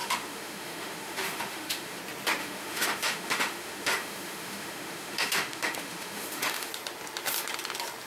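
Irregular plastic clicks and knocks as a Dyson V6 stick vacuum's long wand is pushed and twisted against a V6 Triggerpro handheld's inlet, with a sharp double knock about halfway through. The wand will not lock in because the two fittings differ.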